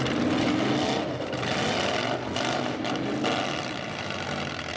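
Several demolition derby cars' engines running and revving together, rising and falling in surges as the cars push and spin in the dirt.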